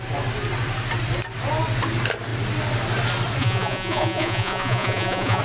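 Thinly sliced beef brisket sizzling on a tabletop Korean barbecue grill: a steady, even hiss, over a low steady hum, with faint voices in the background.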